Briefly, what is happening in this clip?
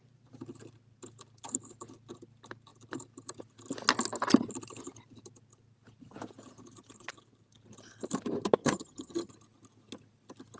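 Hand tools and metal car parts clinking, clicking and knocking during hands-on work on the battery and seat mounts, in irregular bursts with a few louder clattering spells.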